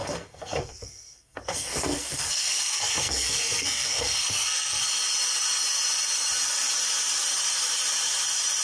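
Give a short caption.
Knocks and clatter of a plastic bowl and metal vessel being handled and set down in a sink.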